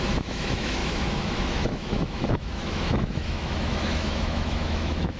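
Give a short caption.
Wind buffeting the microphone over the steady low drone of a moving vehicle's engine.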